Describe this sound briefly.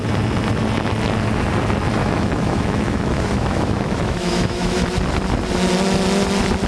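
DJI Phantom 2 quadcopter's electric motors and propellers, heard from the camera riding on it: a loud, steady buzzing whine whose pitch slides up and down several times as the drone manoeuvres, with some wind on the microphone.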